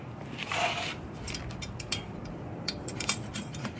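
Metal parts being handled on an engine's exhaust manifold: a short scrape about a second in, then a few light metallic clicks and knocks.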